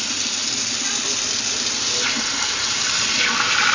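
Kitchen faucet running steadily into a sink, the stream splashing over hands and a paint sprayer part being rinsed under it; the splashing grows brighter from about halfway through.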